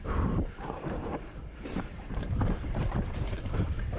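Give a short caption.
Mountain bike riding a rough trail: steady tyre noise with frequent rattles and knocks from the bike over bumps, and wind rumble on the microphone.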